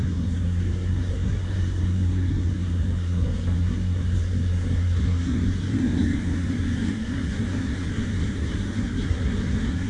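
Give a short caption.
Cat 320D L hydraulic excavator's diesel engine running steadily under load, its pitch shifting slightly as the arm swings and digs. Now and then there are sharp knocks.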